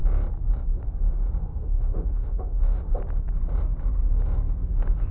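Passenger train running on the track, a steady heavy rumble with scattered short knocks and rattles.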